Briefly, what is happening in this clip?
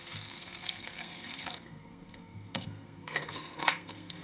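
Cleaning liquid handled and poured from a plastic bottle over brass clock mainspring barrels: clicks and knocks of handling.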